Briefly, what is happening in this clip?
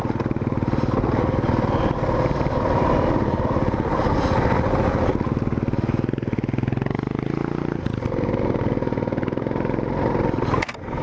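Dual-sport motorcycle engine running under load as it is ridden up a rocky dirt trail, its note rising and falling with the throttle.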